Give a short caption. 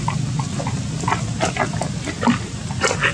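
Outdoor ambience: a steady low hum with scattered light clicks and ticks.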